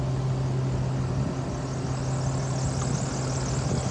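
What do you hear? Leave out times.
Engine of a 2008 Chevrolet 3500 Girardin mini school bus idling, a steady low hum that holds an even pitch and level throughout.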